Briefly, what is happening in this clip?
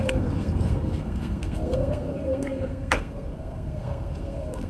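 Handling noise from glass nail polish bottles and their plastic caps being picked up and set down, with long acrylic nails tapping them.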